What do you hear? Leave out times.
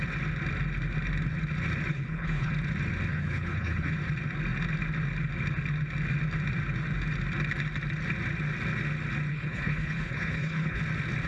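Dirt-track race car's engine running loud, heard from inside the cockpit, its pitch rising and falling a little as the car is driven around the track.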